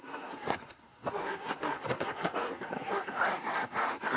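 Rubbing and scraping against cloth seat upholstery in quick, uneven strokes, starting about a second in.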